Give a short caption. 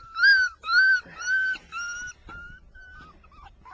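Shiba Inu puppies yipping and whining in high-pitched, rapid strings of short cries during play.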